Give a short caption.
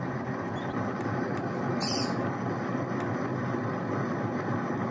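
Tabletop wet grinder running, its stone rollers churning thick batter in the turning drum.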